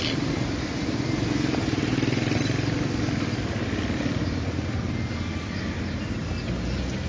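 Onion pakoras sizzling and bubbling in a large karahi of hot oil, under a steady low engine-like rumble.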